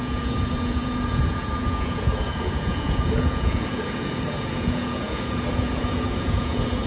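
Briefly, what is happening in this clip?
Siemens Desiro ML electric multiple unit rolling past: a steady electric hum over a low wheel-and-track rumble.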